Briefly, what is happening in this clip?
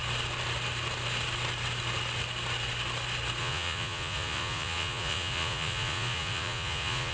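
Metal lathe running steadily with a steel workpiece spinning in the chuck.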